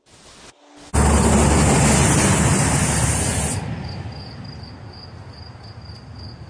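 Compressed air hissing through a gravity-feed paint spray gun in one steady burst of about two and a half seconds, starting and cutting off sharply as the trigger is pulled and released.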